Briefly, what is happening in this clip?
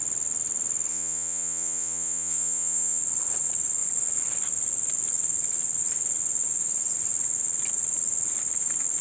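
Steady, high-pitched insect chorus, an unbroken shrill drone.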